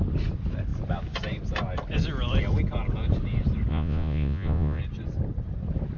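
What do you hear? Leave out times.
Wind buffeting the microphone in open air, a steady low rumble, with scattered small clicks and knocks throughout.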